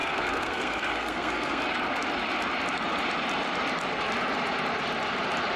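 Jet noise from a close formation of Aermacchi MB-339 jet trainers passing overhead: a loud, steady rushing sound that holds even throughout.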